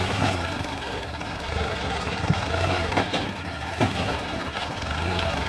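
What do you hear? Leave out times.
Sonalika DI 750 tractor's diesel engine running while it drags a loaded tipping trolley over rough sandy ground, with scattered knocks and rattles.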